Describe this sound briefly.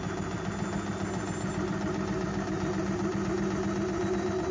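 AEG Öko Lavamat 6955 Sensorlogic front-loading washing machine spinning up after draining.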